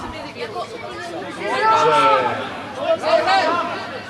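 Men's voices shouting on a football pitch: one long call about two seconds in and a shorter one near the end.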